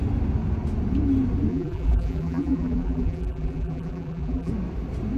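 Steady low engine and road rumble inside a moving city bus.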